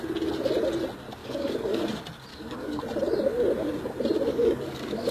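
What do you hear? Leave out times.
Several domestic tippler pigeons (Iraqi × Budapest hybrids) cooing in a loft, in repeated low phrases.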